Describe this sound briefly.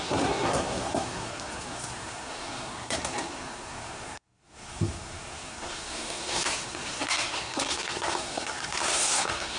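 Scattered clicks and knocks of thin stainless-steel fire stand parts being handled and set down.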